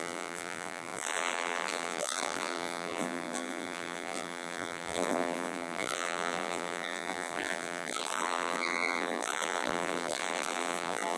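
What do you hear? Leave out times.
Badminton racket strings striking a shuttlecock in a practice rally.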